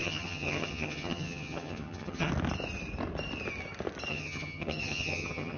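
Fireworks going off: a dense run of bangs and crackles, with a louder bang about two and a half seconds in. Over them, short high whistles that fall slightly in pitch repeat roughly every half second or so.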